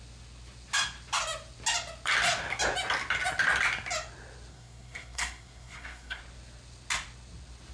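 A toddler's squeaky shoes squeaking as she walks: a short, high squeak at each step. The squeaks come close together in a quick run in the middle.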